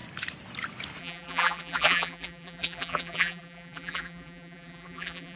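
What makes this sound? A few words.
water splashing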